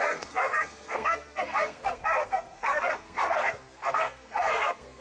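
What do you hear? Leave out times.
Several hunting dogs barking rapidly and without pause, their barks overlapping as they hold a wild boar at bay.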